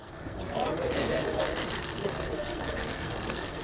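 Indistinct voices talking over a steady background hum of outdoor noise.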